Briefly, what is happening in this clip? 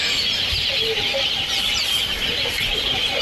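Chickens clucking and peeping faintly, a steady chatter of short high calls throughout with an occasional lower cluck.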